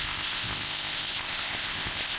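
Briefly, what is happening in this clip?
Thick sliced steak sizzling steadily in its fat on a hot iron griddle plate, with a few faint clicks.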